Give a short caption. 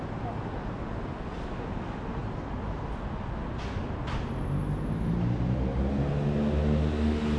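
City street traffic.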